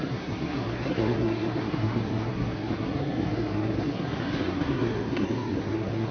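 Steady low rumble of outdoor city ambience, traffic and air noise, with no single event standing out.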